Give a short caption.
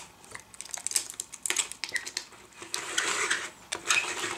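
Glass touch screen of a Siemens KTP400 HMI being pried off its adhesive edge with a thin metal tool: irregular clicks, ticks and crackles of metal on glass, with the glass cracking as it comes away.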